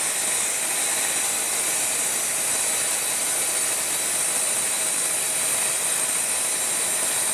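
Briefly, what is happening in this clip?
MK wet rock saw running, its water-fed blade grinding steadily through a rock pushed slowly into it, with a constant high hiss and whine.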